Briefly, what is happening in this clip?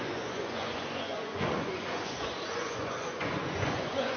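Several 1/10-scale 2WD RC trucks with 10.5-turn brushless electric motors racing, their motors whining and rising and falling in pitch as they accelerate and brake, over tyre noise, with a few short knocks.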